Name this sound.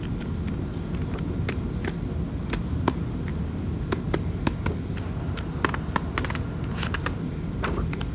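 clicks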